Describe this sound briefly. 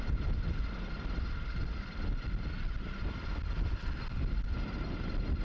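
Electric motor of an e-bike whining under way.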